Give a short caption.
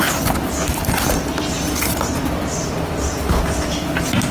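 Handling noise from unpacking a Bosch GSB 501 corded impact drill: scattered sharp knocks and clicks of the cardboard box, plastic wrapping and the drill with its power cord being moved about by hand.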